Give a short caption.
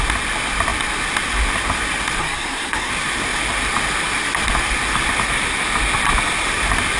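Steady rush of a creek in flood.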